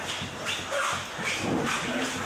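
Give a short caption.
Indistinct voices talking quietly in a meeting hall, with a few brief knocks or rustles.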